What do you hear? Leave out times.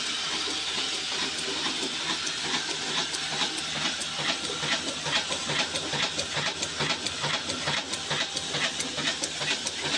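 An old stationary diesel engine running steadily under load, driving a flour mill by belt. Its firing strokes give a regular, even beat over a hissing mechanical clatter.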